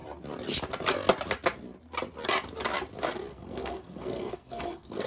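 Two Beyblade Burst spinning tops, Judgment Joker one of them, whirring around a plastic Beyblade stadium with a rapid, uneven run of clicks and clacks.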